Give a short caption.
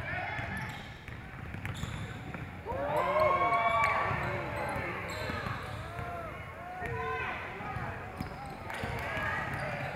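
Basketball play on a hardwood gym floor: sneakers squeaking in short clusters as players run and cut, over a basketball being dribbled.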